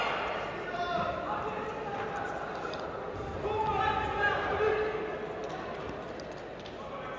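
Indistinct voices calling out across an arena hall, with a single thud right at the start.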